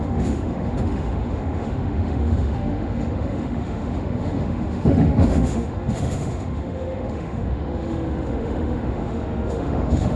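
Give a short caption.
London Underground District line train running between stations, heard from inside the carriage: a steady rumble of wheels on the track with a faint whine that slowly shifts in pitch. Several louder clattering stretches come as the wheels pass over rail joints.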